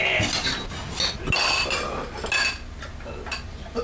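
Spoons clinking against bowls as several people eat at a table: a few sharp clinks, each ringing briefly, about a second apart.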